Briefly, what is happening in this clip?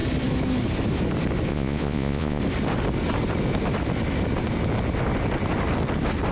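Steady wind rush on the microphone of a motorcycle riding at road speed, with the bike's engine running underneath; a faint engine hum shows through now and then.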